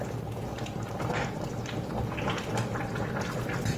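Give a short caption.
Wooden spoon stirring vegetables in broth in a stainless steel pot, knocking against the pot's side now and then.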